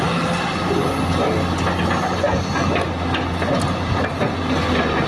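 Kobelco hydraulic excavator dumping a bucket of earth into a steel dump-truck bed, over the steady drone of heavy diesel engines. Clods and stones clatter into the bed from about one and a half to four and a half seconds in.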